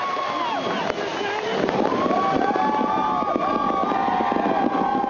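Stage pyrotechnic spark fountains crackling, with long drawn-out calling voices over them. The sound fades out at the very end.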